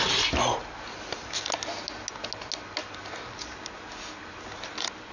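A short rustling noise, then a run of sharp small clicks and crunches: cats chewing dry kibble.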